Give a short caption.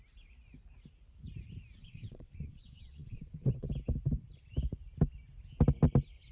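Small birds chirping and trilling throughout.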